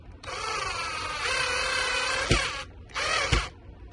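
Cordless drill driving screws into a cabinet door hinge, its motor whining in one long run of about two seconds, then a short burst, then a third starting at the very end. Sharp clicks come near the end of the first two runs.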